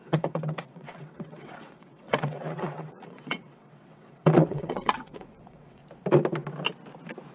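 Empty drink containers, glass bottles, milk cartons and plastic jugs, clattering and clinking as they are grabbed and pulled from a packed van load, in four short bursts about two seconds apart.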